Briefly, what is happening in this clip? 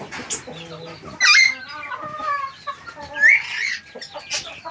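Alexandrine parakeets calling.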